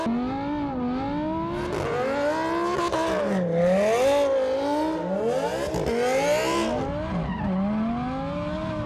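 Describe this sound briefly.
Lamborghini Huracán V10 with long-tube equal-length headers revving hard and repeatedly rising and falling as the car drifts, with tyres squealing.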